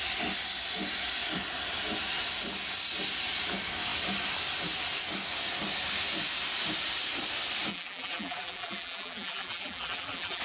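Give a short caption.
LMS Black Five 4-6-0 steam locomotive 44806 pulling away under load.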